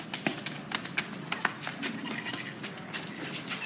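Footsteps of children running on pavement: a quick, irregular patter of sharp clicks, with one louder click near the end.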